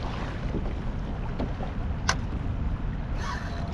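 Steady low rumble of wind and moving water around a kayak, with one sharp click about two seconds in and a short hiss near the end.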